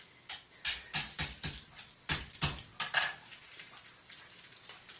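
Quick run of sharp knocks and clicks on a wooden end-grain cutting board as a head of garlic is handled and broken into cloves, about a dozen in the first three seconds. After that comes only faint crackling of dry garlic skin.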